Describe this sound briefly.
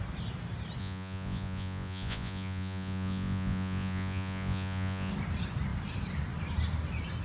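Backyard hens clucking softly as they forage, with scattered short high chirps and a few sharp clicks, over a steady low hum.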